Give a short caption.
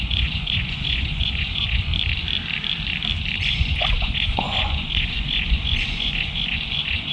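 Frogs calling.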